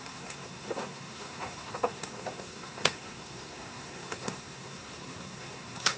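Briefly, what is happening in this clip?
A plastic fish bag crinkling and rustling in the hands, with a few sharp crackles.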